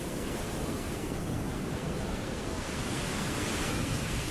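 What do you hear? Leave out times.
Ocean surf on a beach: a steady rush of waves.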